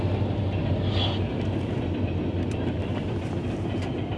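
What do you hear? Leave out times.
Norfolk Southern coal train passing.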